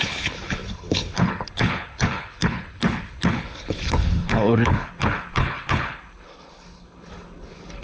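Claw hammer striking repeatedly, fixing a wooden board to a metal profile: a steady series of sharp knocks, about two or three a second, that stops about six seconds in.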